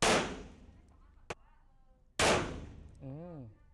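Two shots from a Laugo Arms Alien 9 mm pistol, fired slowly about two seconds apart, each a loud crack followed by a short echo.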